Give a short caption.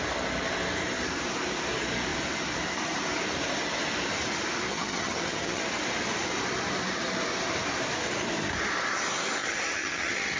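Dyson Cinetic Big Ball Animal upright vacuum cleaner running steadily while vacuuming carpet.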